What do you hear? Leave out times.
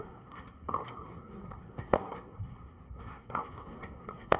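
Tennis ball struck with rackets in a rally.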